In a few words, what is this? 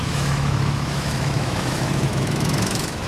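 quad bike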